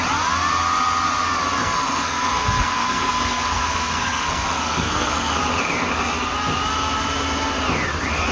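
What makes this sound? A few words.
chainsaw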